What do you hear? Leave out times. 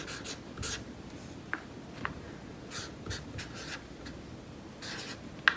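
Felt-tip pen writing on lined notebook paper: faint, short scratching strokes, one for each pen stroke, with a few light ticks as the tip meets the paper.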